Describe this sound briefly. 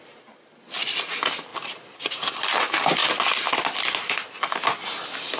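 Thin plastic protective film being peeled off a smartphone, crackling and crinkling.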